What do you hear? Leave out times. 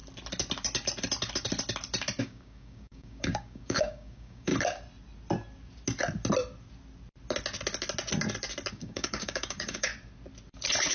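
Close-up mouth sounds of someone eating: chewing, crunching and lip smacks in irregular bursts.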